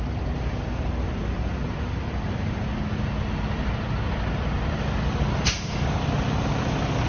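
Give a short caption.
Parked diesel semi-trucks idling in a steady low rumble.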